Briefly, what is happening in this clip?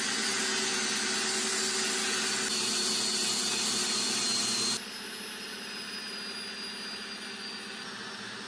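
An angle grinder with a foam polishing pad whines as it buffs a wooden vase turning on a wood lathe.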